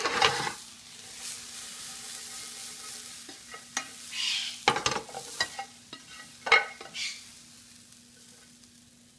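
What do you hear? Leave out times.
Plastic kitchen tongs stirring and scooping stir-fried julienned carrots in a frying pan, with a sizzle and clicks of the tongs against the pan. The sound comes in several bursts.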